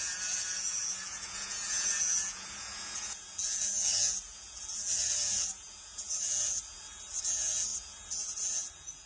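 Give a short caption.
Rotary tool with a small abrasive cut-off disc grinding a small brass part: a high hiss of disc on metal that comes and goes in repeated short passes, over the steady whine of the tool's motor.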